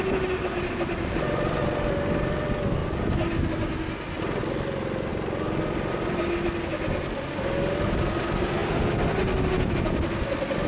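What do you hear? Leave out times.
Go-kart engine heard on board while lapping, its pitch rising and falling again and again as it speeds up and slows for the corners.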